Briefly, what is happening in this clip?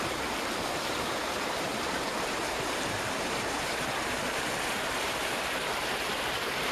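Rapids on the Vizla river at spring flood level: water pouring over low dolomite ledges in a steady, even rush.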